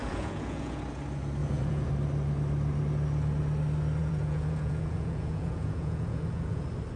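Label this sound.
truck engine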